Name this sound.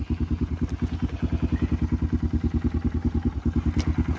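ATV engine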